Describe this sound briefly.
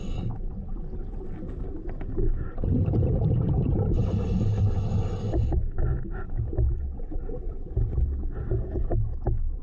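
Scuba breathing heard underwater: a constant low rumble and gurgle of regulator bubbles.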